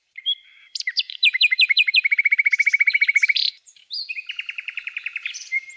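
Songbird singing two phrases. The first is a short whistle, a run of falling notes, then a fast even trill ending in a sharp note. After a brief pause comes a second, softer rapid trill.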